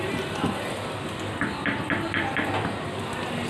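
Hot oil sizzling quietly around a batter-coated chicken wing in a deep-frying pan, with a quick run of five sharp pops about one and a half seconds in.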